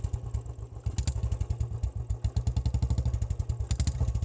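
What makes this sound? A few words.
motorcycle exhaust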